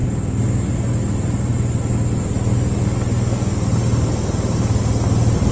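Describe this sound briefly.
Side-by-side utility vehicle's engine running as it drives up a dirt trail, a steady low drone slowly growing louder as it approaches, with a steady high insect trill behind it.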